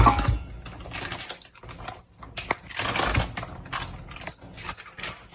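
Raw chicken thigh pieces going into an empty stainless steel pot: a loud thump about half a second in, then a string of smaller knocks and clicks against the metal as more pieces go in.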